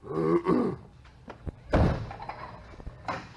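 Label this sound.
car door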